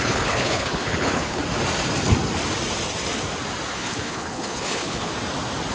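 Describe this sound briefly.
Lake waves breaking and washing over flat rock ledges, the surf swelling and easing in surges, with wind buffeting the microphone.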